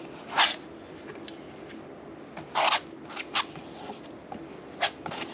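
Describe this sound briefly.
Palette knife scraping and spreading thick white paste across a stretched canvas.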